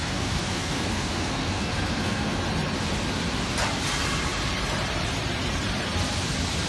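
Steady, loud, even hiss and rumble of a running controlled atmosphere aluminium brazing furnace line, with a faint click about three and a half seconds in.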